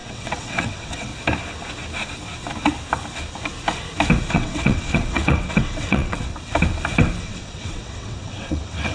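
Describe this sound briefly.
Saw chain on a Pioneer Partner 500 chainsaw's bar being worked by a gloved hand, the links clicking and rattling in irregular runs with short pauses.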